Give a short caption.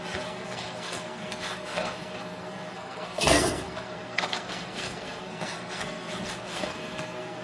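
A Boston Dynamics SpotMini robot's electric motors whining steadily as it works its arm over the sink and dishwasher, with small clicks of its joints and dishes throughout.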